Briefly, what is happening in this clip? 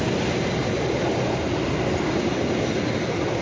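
Diesel locomotive passing close by.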